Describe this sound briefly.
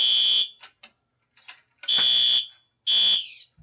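System Sensor SpectrAlert Advance P2R fire alarm horn sounding its temporal-3 evacuation pattern on its lowest volume setting.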